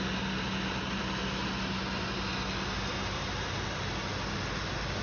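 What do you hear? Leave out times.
A motor vehicle's engine running steadily under constant road noise.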